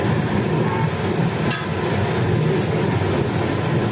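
Toyota Land Cruiser's engine idling, heard from beneath the car in a tiled service pit as a steady, rattly running noise, with a light click about one and a half seconds in.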